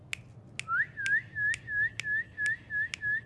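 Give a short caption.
Indian ringneck parakeets calling.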